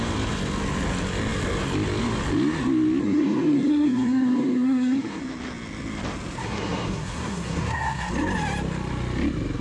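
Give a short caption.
Off-road racing motorcycle engines revving hard, the pitch climbing and dropping again and again as they rev up and shift, with a couple of brief lulls.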